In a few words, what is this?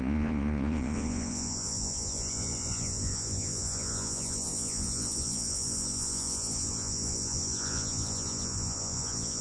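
insects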